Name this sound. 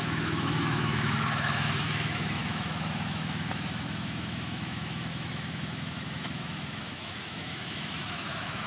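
vehicle engine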